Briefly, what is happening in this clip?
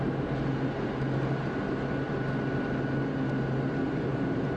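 M35 deuce-and-a-half military truck running at a steady speed on the road: a constant diesel engine drone with tyre and drivetrain noise.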